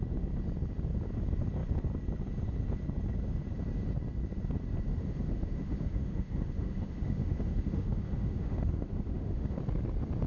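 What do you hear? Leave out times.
Twin-turbocharged Rover 3.9-litre V8 in an off-road buggy, running under way and heard from the driver's seat.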